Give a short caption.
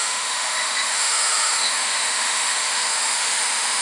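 K3 toy quadcopter's four motors and propellers whining steadily as it hovers just after an automatic take-off, with several high-pitched tones layered together.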